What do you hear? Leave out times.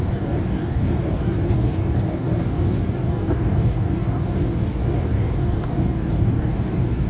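Steady low rumble of a Boeing 737-800's cabin in flight on descent: airflow and engine noise heard from the front row, with a few faint clicks.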